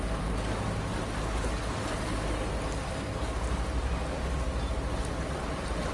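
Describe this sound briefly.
Gusty wind buffeting the camera microphone in a steady, fluctuating low rumble, with a faint steady hum underneath.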